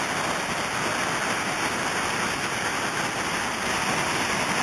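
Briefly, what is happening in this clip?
Waterfall pouring over a river ledge into churning whitewater: a steady, unbroken rush of falling water.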